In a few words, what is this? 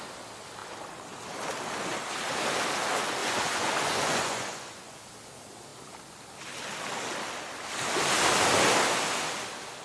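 ocean waves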